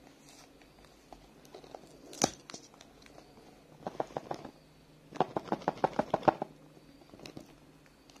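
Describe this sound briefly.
Seal sticker being picked at and peeled off a cardboard box.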